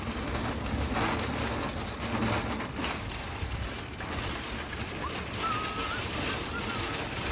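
Steady outdoor rushing noise with light metallic rattling from a line of nested metal shopping carts on asphalt, and a few faint high chirps around the middle.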